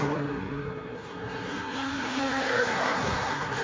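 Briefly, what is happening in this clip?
Ski-Doo snowmobile engines passing at speed.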